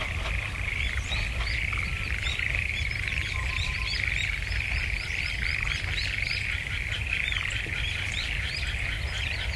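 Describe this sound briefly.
Large chorus of frogs calling continuously as a dense, steady trill, with many short rising chirps above it. The recordist takes the frogs to be mostly black-spotted pond frogs (tonosama-gaeru), though other species may be among them. The tail of a train horn cuts off just as it begins.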